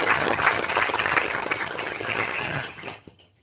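Audience applauding, dense clapping that fades out about two and a half seconds in.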